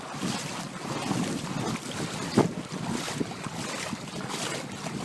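Feet wading through shallow water, splashing and sloshing with each stride, with one sharper splash about two and a half seconds in. Wind buffets the microphone throughout.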